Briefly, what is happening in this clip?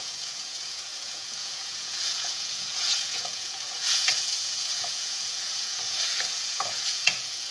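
Finely chopped onions sizzling in hot oil in a metal karahi, with a wooden spatula stirring and scraping them around the pan in irregular strokes. A steady frying hiss runs under the scrapes.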